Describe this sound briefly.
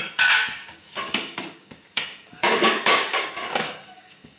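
Kitchenware clattering and knocking in a short irregular series.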